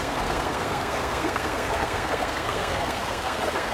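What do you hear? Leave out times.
Shallow river running over rocks and stones in small riffles: a steady babble of flowing water.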